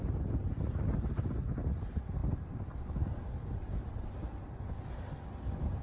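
Wind buffeting the microphone on the open deck of a moving cruise boat, over the rush of choppy lake water. The low, gusting noise stays fairly loud throughout.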